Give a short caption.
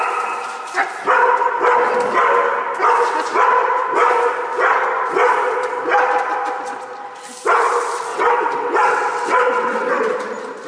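Dog barking over and over in runs of quick barks with short pauses, echoing off concrete.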